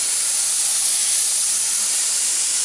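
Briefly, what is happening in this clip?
Compressed-air paint spray gun with a 1.8 mm nozzle hissing as it sprays epoxy primer onto a car door.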